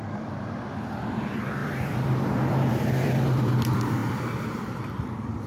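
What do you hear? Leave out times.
Pickup truck driving past.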